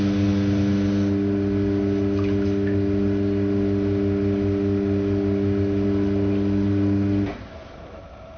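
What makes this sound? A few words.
pottery wheel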